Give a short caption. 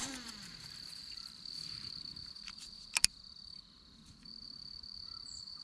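Steady high-pitched chorus of insects such as crickets.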